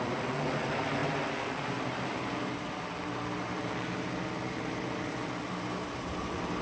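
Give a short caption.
Large quadcopter's electric motors and propellers buzzing with a steady pitched hum as it descends to land in return-to-launch mode.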